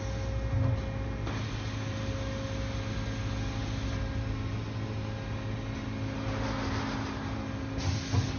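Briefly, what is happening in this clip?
Salvagnini P4 CNC panel bender powered up, its motors giving a steady hum with several fixed tones.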